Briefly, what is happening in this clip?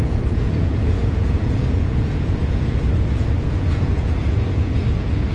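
Freight train rolling through the station with a steady low rumble.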